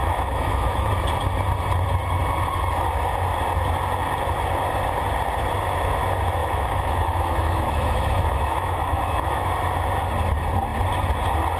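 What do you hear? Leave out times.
Off-road race vehicle's engine running steadily at speed over a dirt track, with road noise, heard inside the roll-caged cabin.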